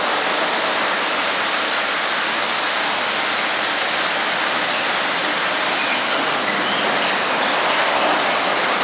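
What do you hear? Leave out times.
Ceccato tunnel car wash spraying water over a car: a loud, steady hiss of the spray jets.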